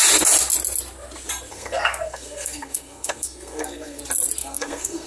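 Scattered light metallic clicks and small rattles of hands and tools working wire terminals on a diesel engine, with a louder rattle near the start.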